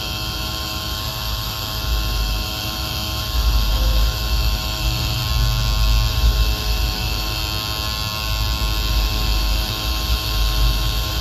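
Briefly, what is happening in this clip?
Tattoo machine buzzing steadily as its needle works ink into skin.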